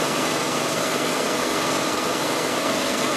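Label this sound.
car engine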